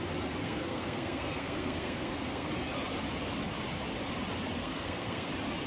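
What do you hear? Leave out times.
Loud, steady rush of river water churned by a dense run of salmon crowding below a weir.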